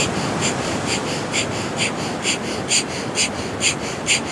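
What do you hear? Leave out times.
Rapid, rhythmic breath of fire.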